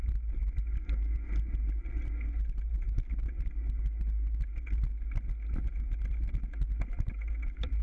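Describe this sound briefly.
Mountain bike ridden fast along a dirt forest single-track: a steady low wind-and-vibration rumble on the microphone, with many small knocks and rattles as the tyres run over roots and leaves and the bike shakes.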